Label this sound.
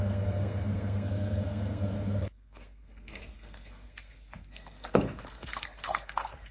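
dog lapping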